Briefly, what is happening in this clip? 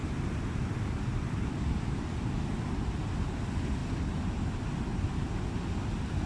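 Waterfall pouring down a rock face onto boulders at close range: a steady rush of falling water.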